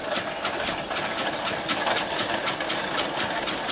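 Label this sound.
steam engine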